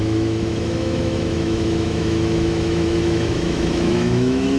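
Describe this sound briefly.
2007 Kawasaki ZX-6R's inline-four with an Akrapovič Evolution exhaust, heard from on the bike, revving up and down with the throttle.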